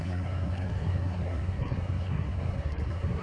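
Abra water taxi's engine running steadily under way, a low even drone with water rushing past the hull.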